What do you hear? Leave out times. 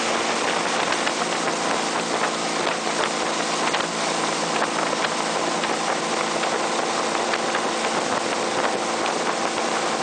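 Tow boat's engine running steadily at speed, a constant hum, over the rush of spray and wake and wind on the microphone.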